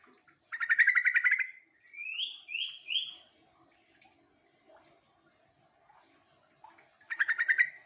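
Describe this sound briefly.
Yellow-vented bulbul (trucukan) calling.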